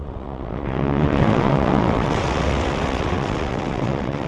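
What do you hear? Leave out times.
Airflow of a paraglider in flight buffeting the camera microphone, in surges.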